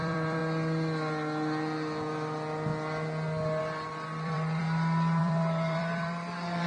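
Radio-controlled model airplane's motor running in flight, a steady pitched note whose higher tones drift a little. It grows louder near the end, then cuts off suddenly.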